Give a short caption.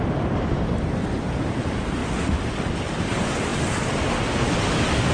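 Whitewater rapids rushing around a kayak, heard close up through the boat's action camera with wind on the microphone.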